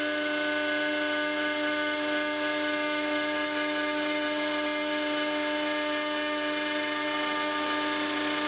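Power tool running steadily while working aluminum: a continuous whine with several steady pitches over a rushing hiss, unchanged in speed throughout.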